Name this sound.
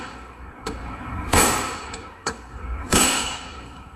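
mallet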